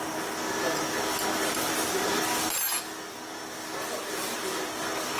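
Short bursts of gas hissing, with light metallic clicks, at the pressure gauge fitted to the shock absorber reservoir's Schrader valve as its gas pressure is checked. The louder burst comes about two and a half seconds in, a shorter one near the end.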